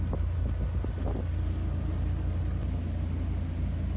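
A narrowboat's engine running steadily as the boat moves along the river, with wind buffeting the microphone. A few light knocks come between a half and one and a half seconds in.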